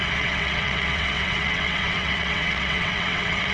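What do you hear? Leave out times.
Steady hum of a small motor running, a constant low tone with an even hiss over it.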